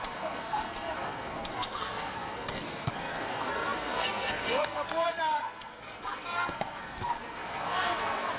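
Indoor volleyball rally: the ball is struck with sharp slaps several times, the loudest a little past two and a half seconds in, over steady arena crowd noise and players' shouts.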